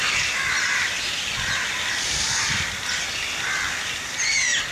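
Crows cawing again and again, with a higher, sweeping call near the end, over a low rumble.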